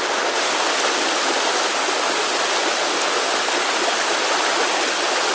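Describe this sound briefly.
Shallow rocky stream running over rounded stones in small riffles: a steady, even rush of water.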